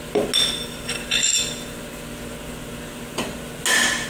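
A spoon and a ceramic plate clinking and knocking against the rim of a blender cup as kiwi slices are scraped in: about five sharp clinks with a brief ringing, the loudest near the end.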